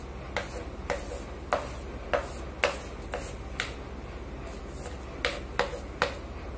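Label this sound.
oil pastel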